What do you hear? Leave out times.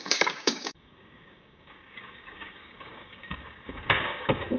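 Sharp wooden knocks and clacks of a spear shaft and sword striking a shield and armour in sparring, coming irregularly. Stretches are slowed to half and quarter speed, so those knocks sound lower, duller and drawn out.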